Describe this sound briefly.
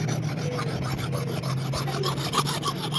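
Flat steel hand file rasping back and forth across the edge of a dull steel axe head, sharpening the bit, with a steady low hum underneath.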